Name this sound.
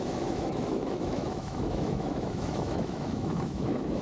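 wind noise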